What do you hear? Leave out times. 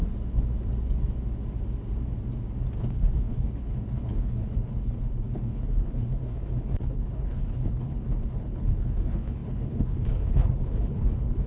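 Engine and road noise of a 2016 Vauxhall Corsa 1.4-litre manual driving at low speed, heard inside the cabin: a steady low rumble.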